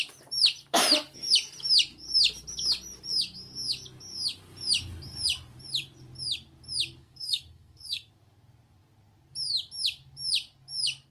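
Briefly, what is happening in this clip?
Domestic chicks peeping.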